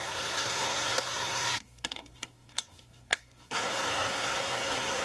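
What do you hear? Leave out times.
Mini metal lathe turning brass.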